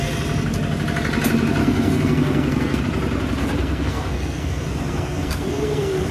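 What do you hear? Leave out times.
Konica Minolta production printer running steadily while printing 300 gsm card stock at 120 sheets a minute, a continuous mechanical whir of feeding and ejecting sheets.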